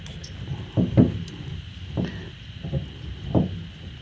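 Soft handling sounds of a greased brake caliper guide pin being worked into its rubber boot: about half a dozen short, dull low knocks and rubs, spaced irregularly.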